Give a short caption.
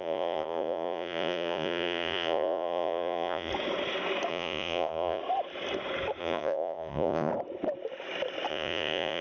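Underwater sound picked up by an Olympus Tough TG-1's built-in microphone while submerged: a steady rush of water noise with scattered short clicks.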